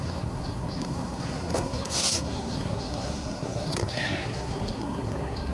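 A single short scuff of a shoe on gritty asphalt roof shingles about one and a half seconds in, with a few faint ticks, over a steady low rumble.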